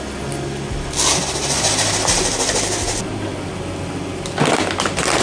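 Kitchen cupboard handling: a rustle as something is taken down from a shelf, which stops abruptly, then a knock about four and a half seconds in followed by a rapid rattling clatter.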